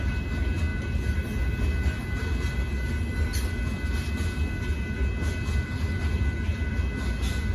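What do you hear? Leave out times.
Freight cars of a Union Pacific gravel train rolling steadily past over a grade crossing: a continuous low rumble of wheels on rail, with brief high-pitched wheel squeals now and then.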